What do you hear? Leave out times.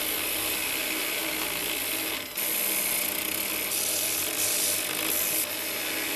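Electric disc sander running with workpieces pressed against the spinning sanding disc, among them a wooden handle slab: a steady, loud rasping hiss in several cut-together stretches.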